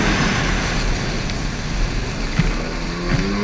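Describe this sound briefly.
Stand-up racing jet ski's engine heard from on board.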